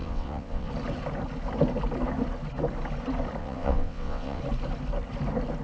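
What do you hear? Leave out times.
Water rushing and lapping steadily along the hull of a fishing kayak under way on the open sea, with wind buffeting the microphone.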